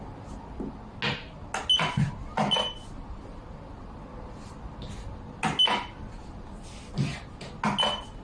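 Xiangqi pieces being clacked down onto the board as moves are played: sharp clicks in about five short clusters, some with a brief ringing tone after them.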